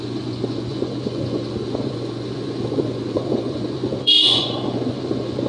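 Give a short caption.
Steady running noise of a vehicle moving along a road.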